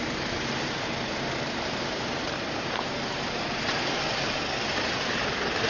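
Street traffic ambience: a steady hiss of road noise, with a vehicle passing and growing louder near the end. A single faint click about two and a half seconds in.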